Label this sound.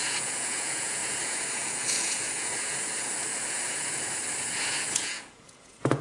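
blow torch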